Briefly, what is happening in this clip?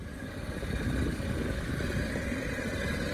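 A small boat under way.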